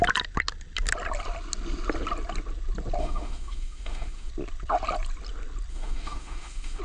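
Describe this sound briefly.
Seawater sloshing and gurgling against a microphone held at the water's surface.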